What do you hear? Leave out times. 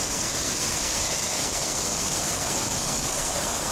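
Ocean surf breaking on the shore: a steady rush of noise with a low, uneven rumble underneath.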